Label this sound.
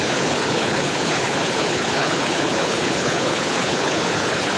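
rain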